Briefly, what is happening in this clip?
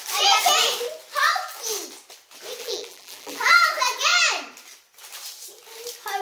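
Children's high-pitched voices exclaiming in short bursts, over the crinkling and crackling of foil blind-bag packets being torn open and handled.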